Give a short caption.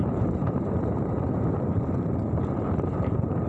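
Steady rumbling noise of a vehicle in motion, unbroken throughout.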